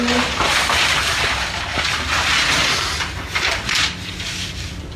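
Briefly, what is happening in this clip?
Sheet of kraft paper rustling and crinkling as hands spread and smooth it flat.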